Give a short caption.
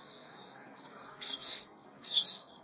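Caged bulbul singing.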